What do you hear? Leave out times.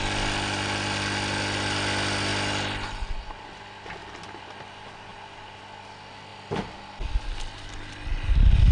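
A vehicle engine idling steadily with a low hum.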